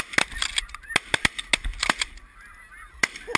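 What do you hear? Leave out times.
Snow geese calling continuously in a dense chorus of high honks.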